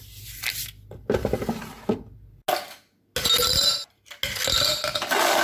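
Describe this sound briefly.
A clear plastic drawer being pulled open.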